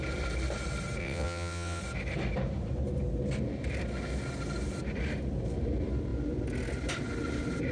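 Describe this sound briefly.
Sony MXD-D3 MiniDisc drive reading the disc's table of contents: faint mechanical whirring.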